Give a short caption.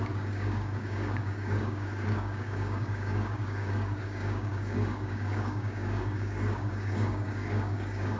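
Hotpoint WMA30 front-loading washing machine running.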